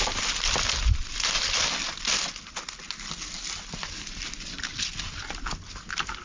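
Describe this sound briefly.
A tree branch dragged across dry fallen leaves, with footsteps crunching through the leaf litter.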